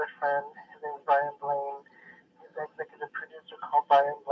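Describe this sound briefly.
A man's voice from an old home recording of his rhymes, played back through a small stereo speaker, sounding thin like a radio, with no beat under it.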